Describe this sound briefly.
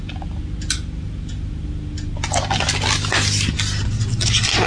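Paper pages of a picture book rustling and flapping as the book is handled and lowered, with a few sharp paper clicks.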